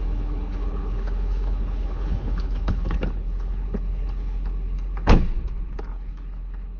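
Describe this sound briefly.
Mercedes-Benz 400E's 4.2-litre V8 idling steadily, with no fuel pump relay knocking now that the LH control module has been replaced.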